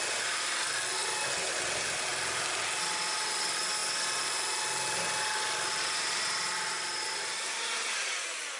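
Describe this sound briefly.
A whisk beating batter in a stainless steel bowl.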